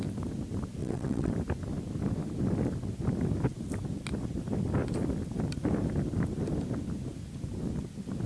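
Wind buffeting the microphone: a continuous, uneven low rumble, with scattered light clicks and taps throughout.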